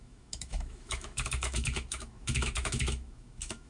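Computer keyboard typing in quick runs of keystrokes, with short pauses about halfway and near the end.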